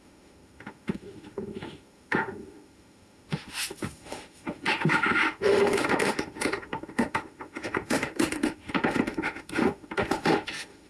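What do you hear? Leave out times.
Plastic LEGO bricks clicking and clattering as they are picked from a loose pile and pressed onto a model, in irregular clusters of small clicks, with the rustle of the paper instruction booklet's pages.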